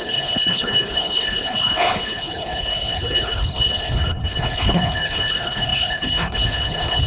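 Steady high warning tone, several pitches held together, while the level crossing gates are swung shut across the road. A sharp clunk about two seconds in, and low rumbling in the second half.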